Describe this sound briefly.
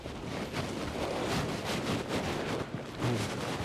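Loud, continuous rustling and swishing of clothing as ladies' jackets are pulled out of a heap of garments and shaken open.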